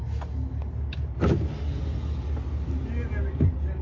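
Low, steady running noise of a car heard inside its cabin, with a few light clicks and one sharper knock about one and a half seconds in.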